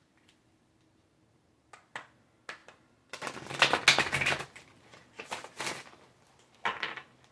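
Oracle card deck being shuffled by hand: a few light taps, then three bursts of rapid card flicking, the longest and loudest just after the middle.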